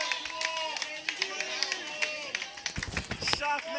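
Club audience cheering and shouting, several voices at once, with scattered clapping. A few low thumps come near the end.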